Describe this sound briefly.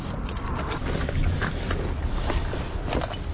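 Handling noises: keys jangling and items being sorted and rummaged through, with plastic packaging rustling and scattered clicks and knocks.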